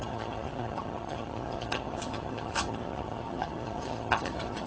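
A spinnerbait being taken out of its retail pack by hand: a handful of scattered, light clicks and crackles of packaging being worked open, the sharpest a little past four seconds in, over a steady low hum.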